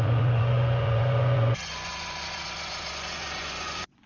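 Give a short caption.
Belt-driven chop saw cutting through steel angle iron.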